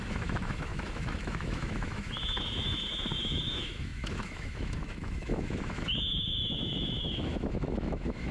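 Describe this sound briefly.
Downhill mountain bike descending a dirt trail, heard from a helmet camera.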